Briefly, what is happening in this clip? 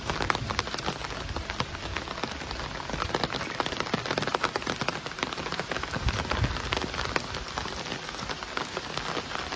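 Steady rain falling, with a dense patter of individual drops striking nearby surfaces.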